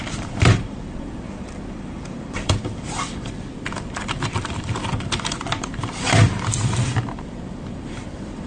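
Keys of a dirty old HP PS/2 computer keyboard being pressed, a scatter of soft key clicks with a few louder knocks, the loudest about six and a half seconds in followed by a brief rattle.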